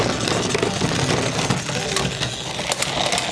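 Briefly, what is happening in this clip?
Battery-powered motor of a Tonka Climb-Overs toy Jeep Wrangler running steadily as the truck drives itself along plastic track.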